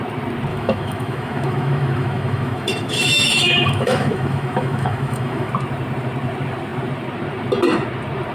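Steel spoon scraping the inside of a metal cooker pot about two and a half seconds in, with a few small clinks, then a sharp metal clank near the end as the lid is set on the pot. A steady low hum runs underneath.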